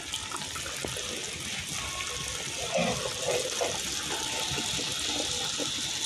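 Hot oil sizzling faintly and steadily as rounds of rice-flour and jaggery dough (arsa roti) deep-fry in a kadhai, the oil foaming around them. A few faint soft knocks come about halfway through.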